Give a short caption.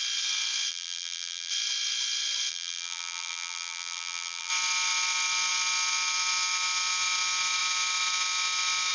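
Benchtop milling machine face-milling a steel bar in a vise: a steady, high-pitched machining whine from the spinning cutter and spindle.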